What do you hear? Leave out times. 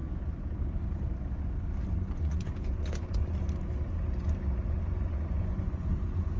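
Off-road vehicle driving through snow, heard from inside the cabin: its engine and tyres run steadily.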